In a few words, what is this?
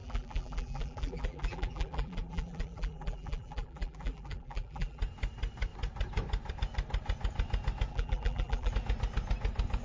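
tractor engine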